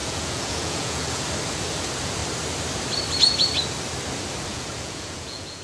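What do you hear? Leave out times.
Children's singing ends on a long held note that fades out. It gives way to the steady hiss of a shallow stream, with small birds chirping in quick groups of two or three several times.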